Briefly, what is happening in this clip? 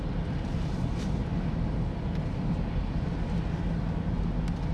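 Steady road noise from inside a car driving on a snow-covered highway: engine rumble and tyres on the wet, snowy pavement.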